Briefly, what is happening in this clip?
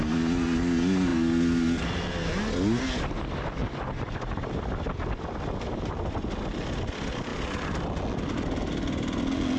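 A GasGas EC300 TPI fuel-injected 300 cc two-stroke enduro bike being ridden hard, its engine revving up and easing off again and again with quick rising revs at each burst of throttle, over steady wind rush on the microphone.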